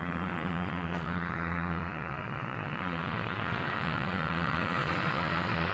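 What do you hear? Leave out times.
Street traffic.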